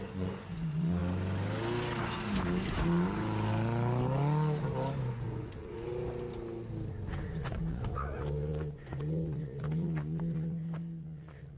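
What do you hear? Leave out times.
An off-road truck's engine revving hard on a steep dirt-trail hill climb, its pitch rising and falling as the throttle is worked.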